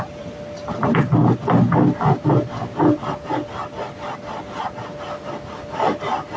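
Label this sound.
wax scraper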